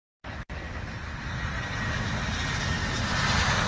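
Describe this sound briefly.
A jet airliner's engines passing along the runway.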